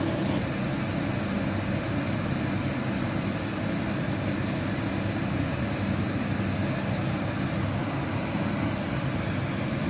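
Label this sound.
engine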